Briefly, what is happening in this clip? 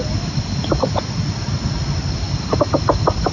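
Red junglefowl clucking softly.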